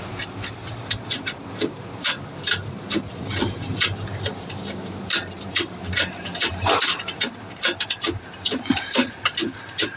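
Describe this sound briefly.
Hand ratchet wrench clicking as a bolt is loosened.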